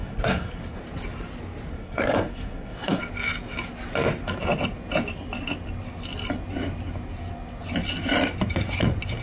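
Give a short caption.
German shepherd puppy gnawing on a moose antler paddle: teeth rasping and scraping on the hard antler, with irregular sharp clacks.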